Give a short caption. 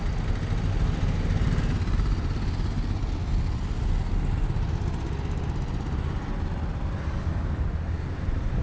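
Road traffic passing: a steady rumble of cars and motorcycles going by.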